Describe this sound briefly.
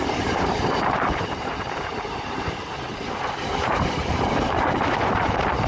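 Container freight train wagons rolling past on the rails: a steady rumble with irregular clanks and knocks from the wheels and couplings.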